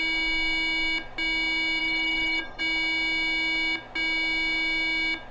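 PC speaker of an IBM PS/2 Model 77 motherboard sounding a string of steady beeps of the same pitch, each a little over a second long with short breaks between them. A custom debug BIOS is signalling data bits as high or low tones.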